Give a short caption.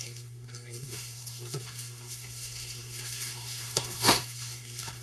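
Eating by hand in disposable plastic gloves: the gloves crinkle and the food is pulled apart, with chewing, in a scatter of small crackles and clicks.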